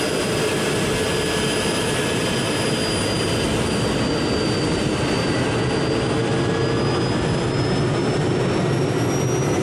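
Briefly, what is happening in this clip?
Jet aircraft engine running steadily.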